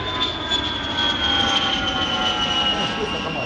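Jet airplane flying overhead: a steady rush of engine noise with a high whine that slowly falls in pitch as it passes, cutting off suddenly at the end.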